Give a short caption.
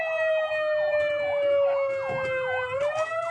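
Ambulance siren sounding continuously.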